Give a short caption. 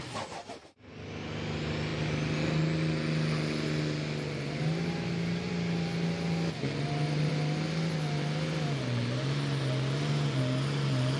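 Turbocharged 466-cubic-inch diesel engine of a Light Limited pulling tractor running at full power under load. A high turbo whistle sits above the engine, whose pitch steps up and down as it pulls.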